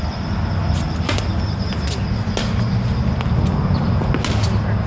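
Tennis ball being hit with rackets and bouncing on a hard court during a rally: a string of sharp pocks, the loudest about a second in and again about four and a half seconds in, when the near player swings. A steady low rumble runs underneath.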